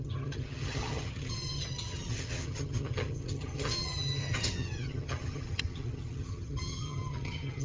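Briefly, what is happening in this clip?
A cat meowing for attention.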